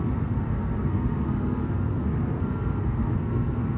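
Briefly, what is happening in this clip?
Steady cabin noise inside a Boeing 737 MAX 8 descending to land: the rush of air past the fuselage and the drone of its CFM LEAP-1B turbofan engines.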